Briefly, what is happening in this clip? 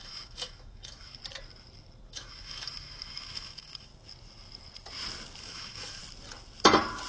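Shop press being pumped by hand to push a 6201 ball bearing off a Yamaha QT50 final-drive pinion shaft.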